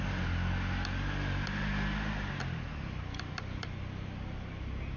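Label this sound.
vehicle engine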